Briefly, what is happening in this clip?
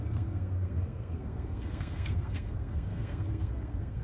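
Car interior road noise: a steady low rumble of the engine and tyres heard from inside the cabin while driving on a snow-covered road.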